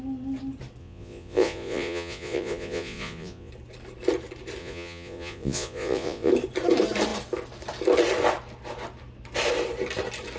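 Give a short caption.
Costume jewelry clinking and rattling as it is handled: beads, chains and metal bangles knocking together in irregular clicks and short clatters as pieces are pulled out and sorted by hand.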